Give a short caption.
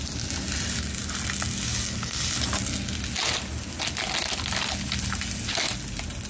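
Plastic food packaging crinkling in bursts as it is handled.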